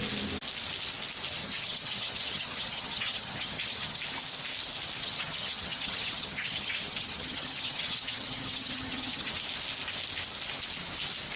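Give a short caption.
Steady, dense rain falling on roof tiles: a continuous hiss of many small drop impacts.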